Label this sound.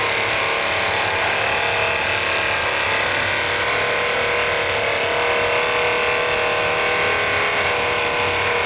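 pole saw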